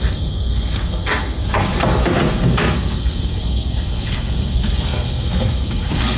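A few light knocks and clicks, about one and a half to two and a half seconds in, as the chargers are set down and the cardboard box is handled, over a steady high hiss and low hum.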